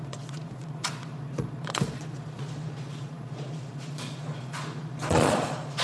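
Plastic soda bottles set down on a countertop, giving a few light knocks, then one louder thump about five seconds in, over a steady low hum.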